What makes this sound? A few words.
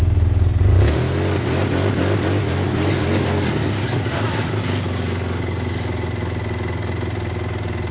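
UTV engine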